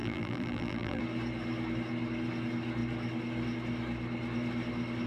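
A steady low droning hum runs through, with a heavy low thump near the end.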